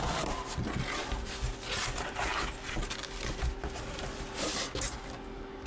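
Cardboard box and packaging being handled: rustling and scraping with a few sharp taps and clicks.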